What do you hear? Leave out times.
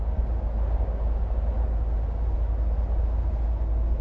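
Steady engine drone and tyre noise heard from inside a car cruising on a motorway.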